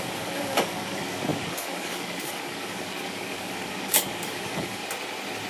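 Steady machine hum with a few sharp clicks, the loudest near the end.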